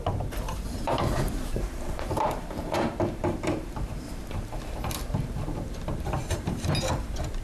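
Irregular clicks and light scraping as a processor accelerator card is handled and fitted onto its screw posts inside a Power Mac G4 Quicksilver.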